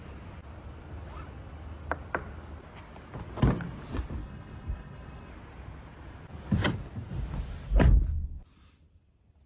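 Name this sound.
car door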